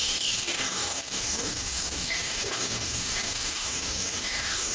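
Steady hiss of chicken cooking in an aluminium pot on a gas stove, with a sharp clink of a metal spoon against the pot about two and a half seconds in.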